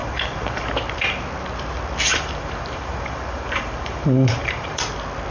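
Close-miked eating sounds from someone eating fried chicken: wet mouth clicks, lip smacks and finger licking. About four seconds in there is a short, loud hum from the throat.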